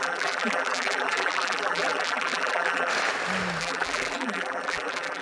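Audience applauding, slowly fading toward the end, with a voice or two briefly heard from the crowd midway.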